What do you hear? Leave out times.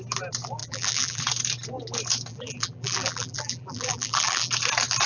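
Hockey card packs being torn open and their wrappers crinkled in repeated crackly bursts, with cards handled and shuffled. A steady low hum runs underneath.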